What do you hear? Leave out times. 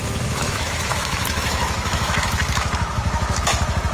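Small commuter motorcycle engine running at low speed and growing louder, settling to an idle as the bike stops.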